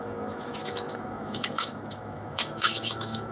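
A handful of sharp, light metallic clicks and clinks from an Allen key and the bolts of a go-kart brake caliper being handled and turned.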